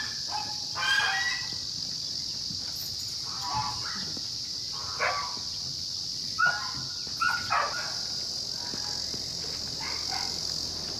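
Short honking calls of farmyard animals, several at irregular intervals, over a steady high-pitched insect buzz.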